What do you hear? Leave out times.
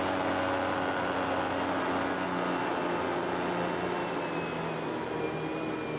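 2000 Kenmore Progressive canister vacuum with its Panasonic-built motor running at full power, its power nozzle worked back and forth over carpet. A steady whine and rush of air with several tones that waver slightly in pitch.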